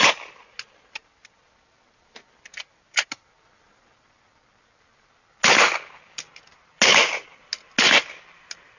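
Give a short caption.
Suppressed 9mm pistol shots from a Taurus G3 Tactical fitted with a Rugged Obsidian 45 suppressor on a 9mm end cap.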